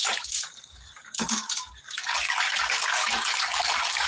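Water splashing and sloshing in plastic buckets as hands and metal tongs move live crabs about. There are a few sharp knocks in the first second and a half, then steadier splashing from about two seconds in.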